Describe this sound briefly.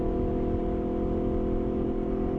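Aprilia RSV4 Factory's V4 engine running at a steady cruise with a constant note, with wind noise underneath.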